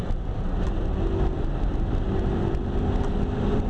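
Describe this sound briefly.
McLaren 12C's twin-turbo V8 running hard at speed, heard from inside the cabin under heavy road and tyre noise.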